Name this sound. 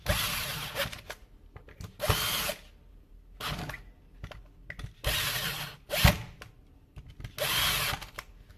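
power drill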